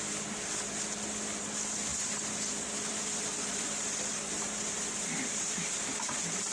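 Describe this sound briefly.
Bedlington terrier puppies giving a few faint whimpers and squeaks over a steady low hum and hiss.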